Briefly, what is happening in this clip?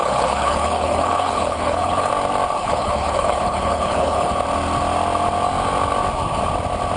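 Enduro dirt bike engine running under way, loud and steady, its pitch wavering up and down with the throttle.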